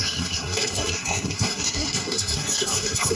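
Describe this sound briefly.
Passenger train coaches rolling past on the track: a steady low rumble of wheels on rail with metallic rattling and clinking, and faint thin squeals from the running gear.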